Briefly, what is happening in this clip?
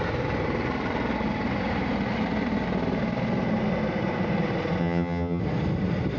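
Life Flight medical helicopter's turbine engine and rotor running as it lifts off and climbs away, with a steady high whine.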